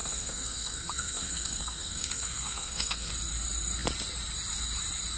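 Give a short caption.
Steady high-pitched chirring of night insects, with a few light splashes and water dribbling as a fish is handled in the shallow water of a tarpaulin-lined fish trap.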